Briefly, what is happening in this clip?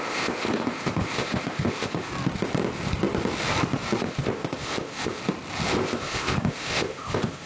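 A fireworks display at full barrage.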